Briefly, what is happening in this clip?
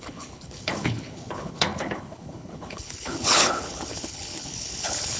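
Sliced vegetables sizzling in oil in a sauté pan on a gas grill's side burner.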